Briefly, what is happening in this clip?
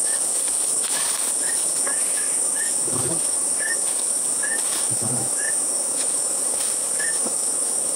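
Steady high-pitched insect chorus.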